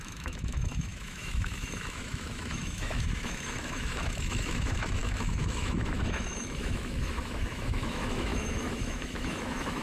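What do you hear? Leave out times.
Mountain bike rolling fast down a dirt singletrack: tyre noise and wind on the handlebar camera's microphone.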